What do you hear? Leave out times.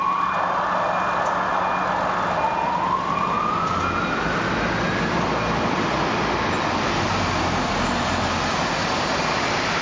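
Fire truck sirens wailing, two of them at once, their slow rising and falling sweeps overlapping.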